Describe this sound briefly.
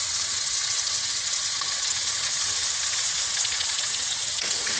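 Chicken wings and potatoes sizzling on a hot baking tray: a steady, faint hiss, with a few light clicks.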